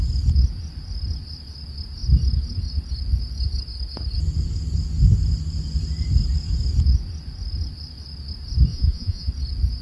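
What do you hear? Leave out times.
Looped background track of crickets chirping: a steady high trill over a low rumble with soft thuds.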